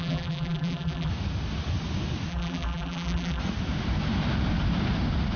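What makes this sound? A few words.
wind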